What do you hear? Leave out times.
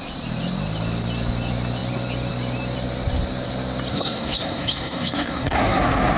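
Outdoor forest ambience.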